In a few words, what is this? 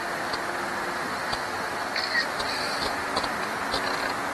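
camera shutter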